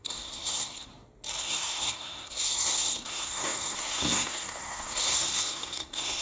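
Steering servo of an RC-converted Bruder CAT telehandler whirring as it swings the front wheels from side to side through the toy's plastic steering linkage. It runs in several spells of a second or two with short pauses between them.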